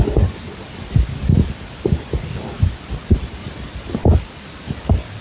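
Irregular soft low thumps and knocks from fingers handling a small plastic toy figure and a tiny homemade toy phone close to the microphone, with a sharper, louder knock near the end.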